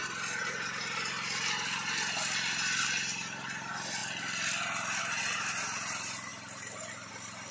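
An engine idling steadily, a low even hum that does not change.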